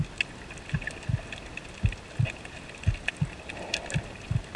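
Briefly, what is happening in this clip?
Muffled underwater sound picked up by a camera in a waterproof housing while snorkeling.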